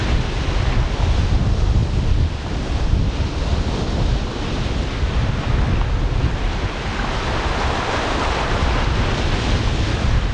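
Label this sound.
river rapids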